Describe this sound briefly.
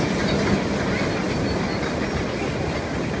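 Puffing Billy narrow-gauge steam train rolling across a wooden trestle bridge: a steady rumble and clatter from the carriages that fades as the train draws away.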